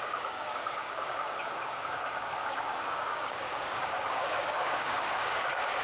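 Diesel locomotive approaching along the track, its running and rail noise growing steadily louder as it nears.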